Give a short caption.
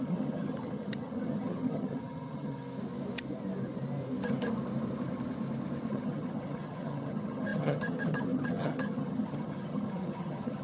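Stepper motors of a home-built Printrbot-type 3D printer whirring in steady tones as the print head moves over the part.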